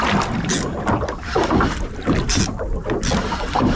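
Water slapping irregularly against the hull of a small drifting boat, with a few short splashes.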